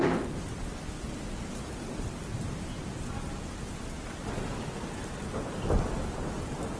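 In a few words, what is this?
rain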